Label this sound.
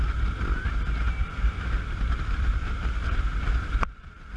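wind noise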